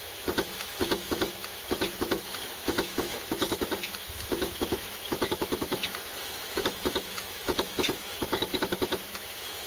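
Irregular quick clicks and taps, coming in short clusters of several at a time, starting about half a second in.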